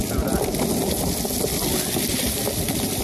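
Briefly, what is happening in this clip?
Longboard wheels rolling fast over rough asphalt scattered with leaves: a steady, gritty rumble, with wind buffeting the microphone.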